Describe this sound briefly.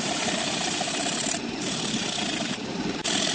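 Wood lathe spinning a wooden blank while a hand-held turning tool cuts into it: a steady scraping hiss over the hum of the lathe.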